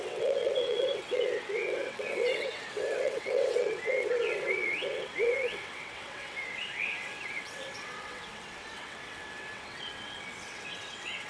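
A dove cooing in a run of low, repeated coos that stops about five and a half seconds in, with small songbirds chirping and whistling over it throughout.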